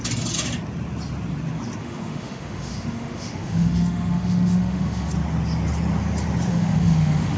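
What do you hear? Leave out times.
Road traffic runs steadily alongside.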